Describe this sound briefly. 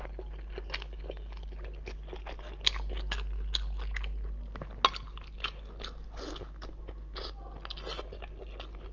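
Close-miked chewing and wet mouth sounds of someone eating thin-skinned steamed buns (baozi) filled with chive, egg, glass noodles and wood ear mushroom, with frequent sharp, irregular clicks and smacks. A faint steady low hum runs underneath.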